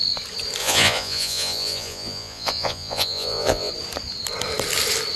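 Scattered footsteps crunching in dry fallen leaves, with a few sharp snaps, over a steady high insect trill.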